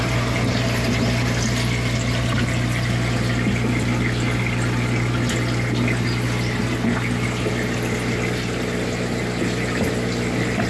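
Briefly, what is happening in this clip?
Overhead aquarium filter running: water trickling down through the stacked filter trays, over a steady low hum from the filter pump.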